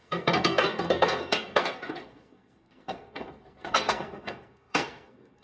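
Sheet-steel heat exchanger baffles clattering and scraping against the steel firebox of a Harman pellet stove as they are fed in and seated on their ears: a dense rattle over the first two seconds, then a few separate metal knocks about a second apart.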